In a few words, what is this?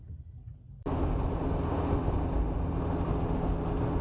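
car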